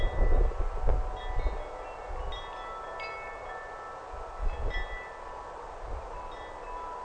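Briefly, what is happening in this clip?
Chimes ringing in scattered, sustained tones at several pitches.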